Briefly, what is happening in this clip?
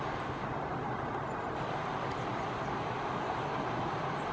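Steady rush of flowing water.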